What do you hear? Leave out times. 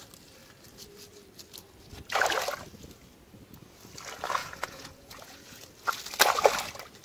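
Hands sloshing and splashing in shallow muddy water in several short bursts, as bunches of grass are pressed onto a submerged bamboo fish trap.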